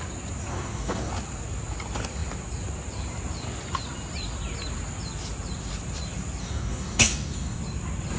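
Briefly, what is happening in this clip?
Forest ambience: a steady high-pitched insect drone of cicadas or crickets.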